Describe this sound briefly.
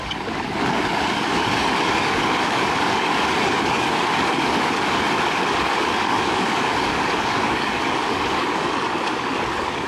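Many catfish splashing and churning the pond surface as pellet feed is poured in from a sack.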